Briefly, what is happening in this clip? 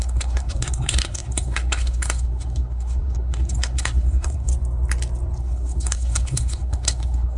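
Two prairie dogs gnawing and crunching nuts.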